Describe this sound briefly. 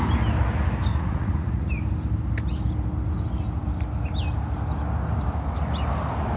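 Road traffic passing on a multi-lane road.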